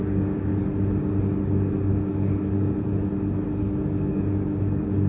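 Steady low machine hum with several held tones and a low throb pulsing about twice a second, and one faint tick about three and a half seconds in.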